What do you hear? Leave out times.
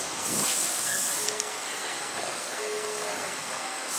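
Meitetsu 3700-series electric train running slowly into the platform and braking to a stop.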